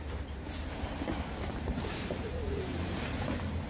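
A few short knocks and scuffs of sneakers being put on and stepped onto concrete and a car's bumper step, over a steady low rumble.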